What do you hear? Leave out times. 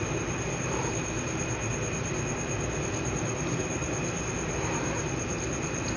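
Crickets chirping: a steady, high-pitched trill that pulses rapidly and evenly throughout.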